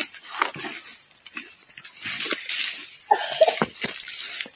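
A steady high insect drone from the forest, with footsteps crunching through dry leaves and twigs on the forest floor. A brief short vocal sound comes about three and a half seconds in.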